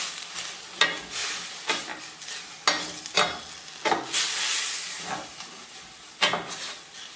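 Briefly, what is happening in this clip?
Wooden spatula stirring and scraping minced meat around a stainless steel frying pan, with frequent irregular knocks against the pan, over a light sizzle of the meat frying.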